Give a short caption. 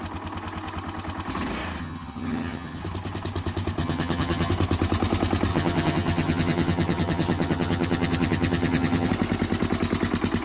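Yamaha XT600E single-cylinder four-stroke idling steadily through its stock Yamaha muffler.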